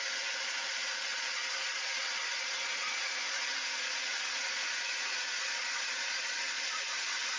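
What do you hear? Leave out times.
Belt-driven band sawmill running, its band-saw blade cutting lengthwise through a large log: a steady, high-pitched hiss of sawing with a constant whine from the machine.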